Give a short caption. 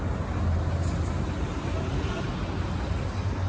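Buses and road traffic going by: a continuous low engine rumble that swells and fades several times as vehicles pass.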